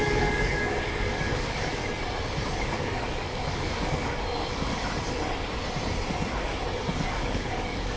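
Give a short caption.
A freight train hauled by an electric locomotive rolls through a level crossing.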